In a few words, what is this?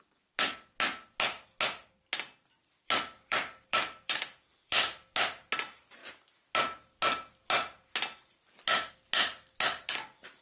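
hammer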